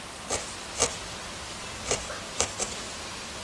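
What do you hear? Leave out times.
Felting needle stabbing repeatedly into a small wool piece, making faint, irregular soft ticks.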